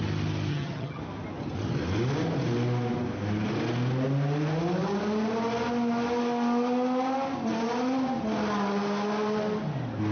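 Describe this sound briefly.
Demolition derby cars' six-cylinder engines running hard.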